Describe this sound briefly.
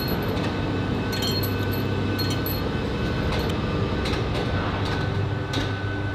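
Steel-bar handling floor in a bearing factory.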